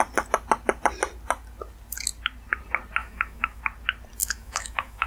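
Close-miked dry mouth sounds: a fast run of sharp tongue and lip clicks, a brief pause about one and a half seconds in, then another steady run of clicks.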